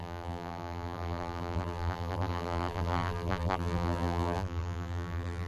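Road and wind noise from a vehicle travelling along a highway, a low rumble with wind gusting on the microphone. About four and a half seconds in it cuts to a quieter, steadier low rumble.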